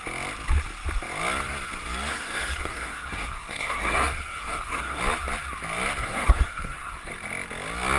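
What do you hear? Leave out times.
Trials motorcycle engine revving up and down in quick bursts while it picks its way up a rocky stream bed, with knocks from the rocks.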